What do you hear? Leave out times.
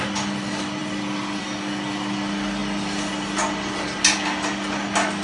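Small drum coffee roaster running, its electric drive motor and gearbox giving a steady hum over a hiss.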